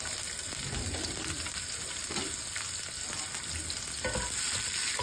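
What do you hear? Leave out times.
Cumin, mustard seeds and chopped green chillies sizzling in hot oil in a nonstick frying pan, stirred with a wooden spatula, with scattered clicks and taps.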